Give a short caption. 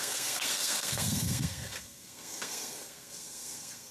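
Paper bag of cornmeal crinkling and rustling as cornmeal is shaken out of it onto a metal baking pan.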